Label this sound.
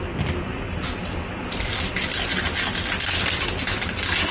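card pack wrapper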